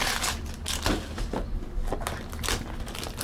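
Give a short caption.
Hands tearing and crinkling the clear plastic wrapping off baseball card packs, a dense string of sharp crackles and rustles.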